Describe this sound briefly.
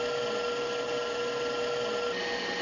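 Electric stand mixer running with its wire whisk whipping egg whites: a steady motor hum and whine.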